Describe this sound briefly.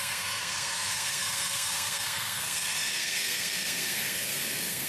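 Military jet engine running at low taxi power.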